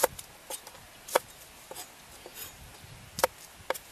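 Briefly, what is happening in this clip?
Cleaver knocking on a thick wooden chopping block while garlic and herbs are cut and handled: about a dozen sharp, irregular knocks.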